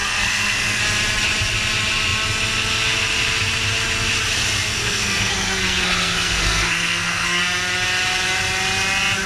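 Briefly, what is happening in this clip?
Go-kart engine heard onboard through a lap.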